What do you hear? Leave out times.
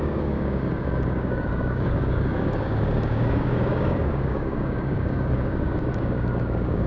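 Triumph Bonneville T100's 865 cc parallel-twin engine running as the bike rides along.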